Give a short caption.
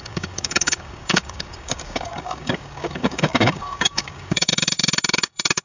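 Hammer striking a small steel part held in a bench vise: scattered metallic taps and clinks.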